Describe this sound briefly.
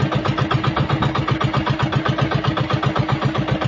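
Outrigger fishing boat's engine idling, loud and steady with a rapid, even pulse.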